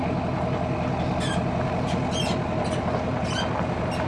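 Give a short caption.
A vehicle engine running steadily.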